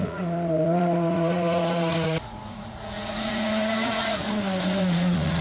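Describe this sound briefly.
Peugeot 208 R2b rally car's 1.6-litre four-cylinder engine revving hard, its note climbing and dropping through gear changes and lifts for the corners, in several passes joined by abrupt cuts. Tyres squeal in the bends.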